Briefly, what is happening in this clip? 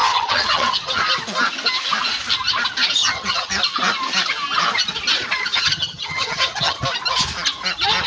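A mixed flock of farmyard poultry (chickens, turkeys, geese and ducks) calling over one another at feeding time, a dense, unbroken babble of clucks, gobbles and honks, with many short clicks among the calls.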